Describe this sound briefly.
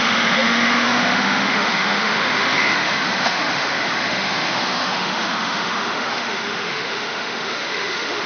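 Steady street traffic noise: motor vehicles running nearby.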